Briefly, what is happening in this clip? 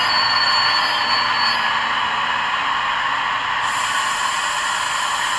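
Loksound 5 Micro DCC sound decoder in an N gauge Class 68 model playing a Class 68 diesel engine sound through its small speaker.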